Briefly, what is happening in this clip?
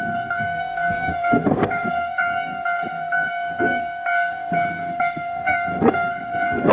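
Japanese railway level-crossing warning bell ringing continuously, with a steady ringing tone, over the knocking and rumbling of a passing train's wheels on the rails.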